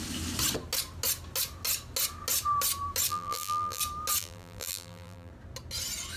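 A kitchen knife being drawn quickly along a steel honing rod: a run of about fourteen short metallic scrapes, about three a second, with a faint ringing from the steel under the middle strokes, then one longer scrape about six seconds in.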